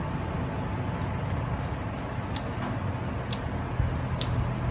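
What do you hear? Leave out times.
Crusty bánh mì baguette crackling as it is bitten and chewed.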